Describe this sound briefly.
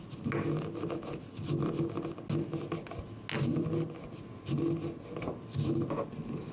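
Marble pestle grinding flaxseeds in a marble mortar.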